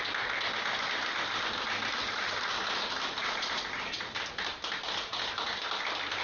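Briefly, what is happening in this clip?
A small group applauding.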